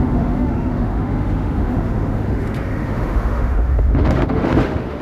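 Steady low rumble of a moving vehicle, with a louder rushing swell about four seconds in.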